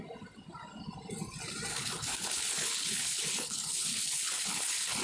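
A crackling, rustling noise that starts about two seconds in and grows louder.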